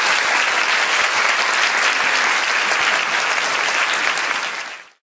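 Audience applauding steadily, fading out and cutting to silence about four and a half seconds in.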